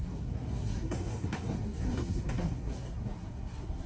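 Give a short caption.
Goods train's wagons rolling past close by: a steady rumble of steel wheels on the rails with irregular clicks and clanks as the bogies cross the rail joints.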